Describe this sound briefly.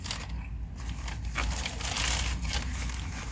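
A person chewing and crunching a homemade taco close to the microphone, with scattered small mouth clicks.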